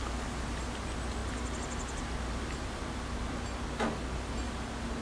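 Steady low outdoor rumble, with faint high rapid ticking twice and a single sharp click about four seconds in.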